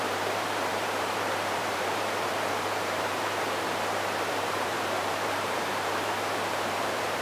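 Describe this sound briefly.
Steady white noise from the noise output of a Moog CP-251 control processor: an even, unchanging hiss, strongest in the upper range and thin in the bass, with a faint low hum beneath it.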